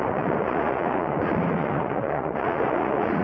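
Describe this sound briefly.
Gunfire in a shootout: repeated rifle and handgun shots over a constant dense din.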